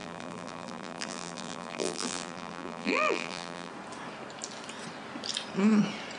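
Someone chewing a mouthful of fried dough, with crinkling of the plastic wrap around the food and scattered small rustles. Two short hummed "mm" sounds come through closed lips: one rises and falls about three seconds in, and a lower one comes near the end.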